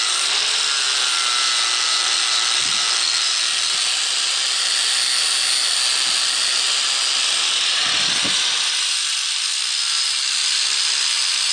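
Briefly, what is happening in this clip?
Angle grinder running steadily against steel, cleaning the railroad-track anvil down to metal fit to weld on. Its motor whine sags slightly now and then as it is pressed into the work.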